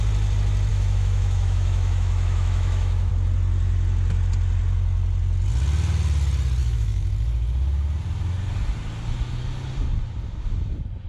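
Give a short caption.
Air-cooled, fuel-injected flat-four boxer engine of a 1979 Volkswagen Super Beetle idling steadily, with several short blips of the throttle.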